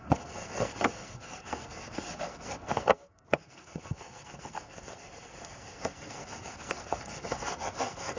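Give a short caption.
A cloth wetted with methylated spirits rubbed back and forth over a plastic pocket bike body shell, a scratchy rubbing hiss broken by frequent sharp clicks and taps.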